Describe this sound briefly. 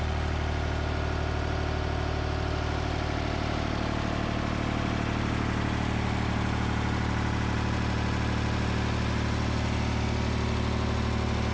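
Ford 4600 tractor's three-cylinder engine idling steadily, with an even, unchanging pitch.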